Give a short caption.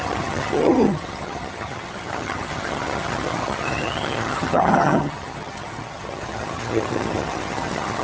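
Steady rain falling, a continuous hiss.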